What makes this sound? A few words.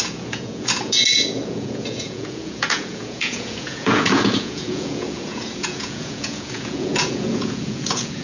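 cordless drill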